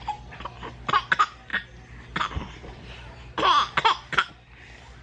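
A woman and a baby laughing in several short bursts, loudest about two-thirds of the way through.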